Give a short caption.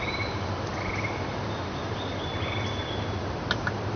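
Frogs calling: several short, pulsing trills one after another, with a thin higher note, over a steady background hiss.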